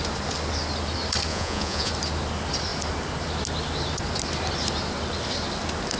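Outdoor background: a steady low hum with faint, short, high bird chirps scattered through it, and a few short sharp clicks, the loudest about one and a half seconds in and a small cluster near the four-second mark.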